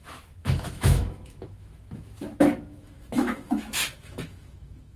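Handling noise at a workbench: a series of knocks and clunks, some with a short metallic ring, as tools are put down and picked up beside a steel exhaust pipe.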